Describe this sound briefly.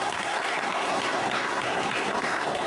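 Audience applauding: a few scattered claps.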